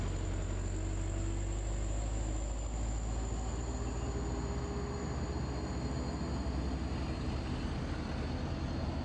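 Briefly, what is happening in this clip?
Heavy diesel truck engines labouring up a steep grade, loudest a Hino 500 dump truck crawling uphill.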